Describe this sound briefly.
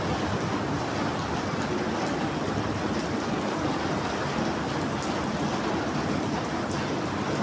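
Steady rain falling on wet concrete paving and puddles.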